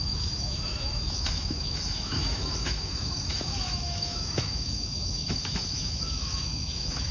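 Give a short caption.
Insects chirring in a steady, high-pitched drone.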